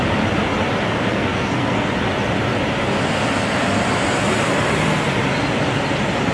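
Jet engines of a Boeing 777-300ER, its General Electric GE90-115B turbofans, at low taxi power: a steady rumble and hiss as the airliner rolls slowly past.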